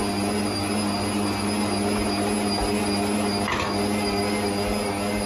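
Electric stand mixer's meat-grinder attachment running steadily, a constant motor hum, while walnuts are ground through it. A single sharp knock comes a little past halfway.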